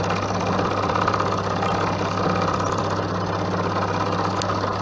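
Milling machine running steadily with a standard endmill cutting into a round metal workpiece during radial milling. One sharp tick sounds near the end.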